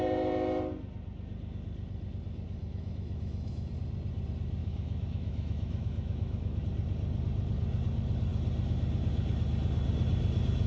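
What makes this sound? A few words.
freight train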